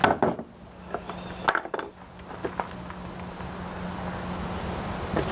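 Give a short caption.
Wooden buck saw frame pieces, cut from pruned branches, handled and knocked against a wooden workbench: several sharp wooden knocks and short rustles of handling, over a steady low hum.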